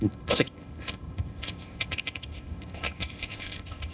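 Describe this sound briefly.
Scattered small clicks and taps of a plastic remote-control case and its circuit board being handled and fitted together by hand, over a steady low hum.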